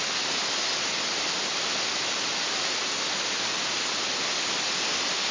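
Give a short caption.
Yōrō Falls, a tall single-drop waterfall, plunging down a rock face into a shallow pool: a loud, steady rush of falling water that does not change.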